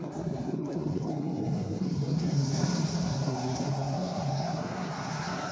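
A motor vehicle's engine running with a low steady drone that swells to its loudest about three seconds in and then eases off.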